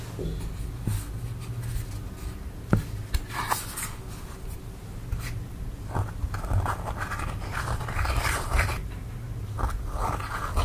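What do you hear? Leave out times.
A tool scraping and crumbling pressed eyeshadow out of a makeup palette.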